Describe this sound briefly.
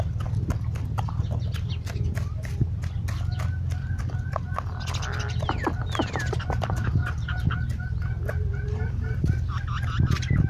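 White aseel rooster pecking at the ground with many quick, short taps.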